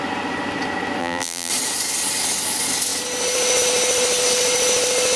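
Disc sander running while a small plywood piece is pressed against its sanding disc. A steady hiss of sanding starts suddenly about a second in, and a steady tone joins about halfway through.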